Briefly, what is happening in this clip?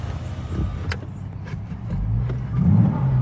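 Land Rover Defender 110's engine revved in Park.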